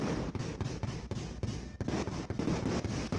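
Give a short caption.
Fireworks barrage set off close by.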